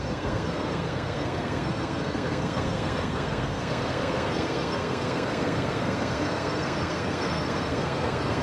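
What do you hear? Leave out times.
Steady drone of boat engines running at speed, mixed with rushing wind and water.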